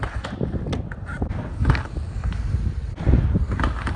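Skateboard rolling across a mini ramp with a low wheel rumble and several sharp clacks of board and trucks. Near the end the back truck grinds along the metal coping in a frontside 5-0.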